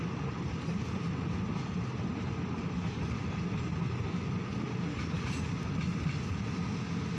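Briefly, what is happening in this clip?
Passenger coach of a State Railway of Thailand train running at a steady speed, heard from inside by an open window: an even wheel-on-rail rumble with a few faint clicks.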